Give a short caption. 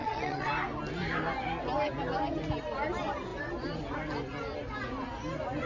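Chatter of many overlapping voices, children's among them.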